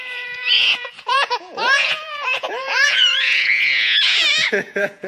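A baby laughing hard in a string of short bursts, its pitch wavering and climbing to high squeals.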